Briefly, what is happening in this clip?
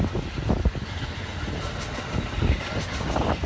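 Amtrak Amfleet passenger coaches rolling past at track speed: a steady low rumble, with wheels clacking irregularly over rail joints.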